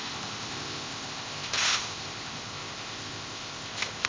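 Vinyl wrap film rustling with a brief hiss about two seconds in, as the sheet is stretched over a car door and pressed onto it. A steady low hum lies under it throughout.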